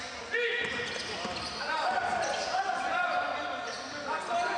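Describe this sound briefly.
Basketball game sounds in a gym: overlapping shouting voices of players and spectators, continuous throughout, with a basketball bouncing on the hardwood court.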